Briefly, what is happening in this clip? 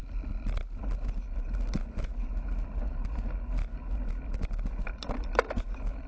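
Mountain bike ridden fast over rough ground: a steady wind rumble on the microphone, with frequent knocks and rattles from the bike.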